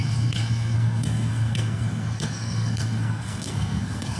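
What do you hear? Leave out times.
A soccer ball juggled on bare feet.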